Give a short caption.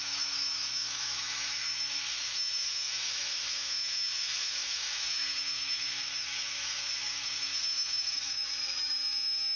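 Align T-Rex 600 ESP electric RC helicopter hovering and flying: a steady, high-pitched motor-and-gear whine over the rushing of the rotor blades.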